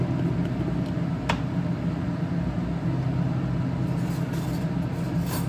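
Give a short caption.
Occasional clinks and knocks of a glass jar and metal spoon and fork against a ceramic bowl.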